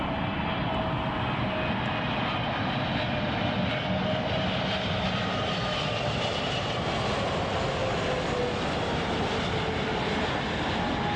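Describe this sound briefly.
Twin turbofans of a Boeing 777 freighter on final approach with its gear down, passing low and close: a loud, steady jet roar with whining tones that slowly fall in pitch as it goes by.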